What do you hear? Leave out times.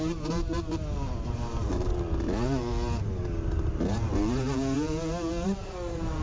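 2003 Yamaha YZ125's two-stroke single-cylinder engine under hard riding, its pitch climbing and dropping over and over as the throttle is opened, closed and the gears are shifted.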